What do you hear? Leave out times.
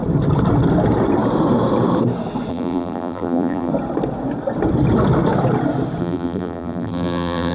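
Scuba diver breathing through a regulator underwater.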